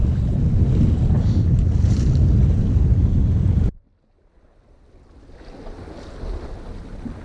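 Heavy wind rumble on the microphone over sea surf washing against the rocks. About three and a half seconds in it cuts off suddenly to almost silence, then a fainter hiss of wind and sea slowly builds back.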